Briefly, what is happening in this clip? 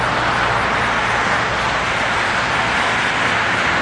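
Steady outdoor background noise with a faint low hum underneath, with no distinct events.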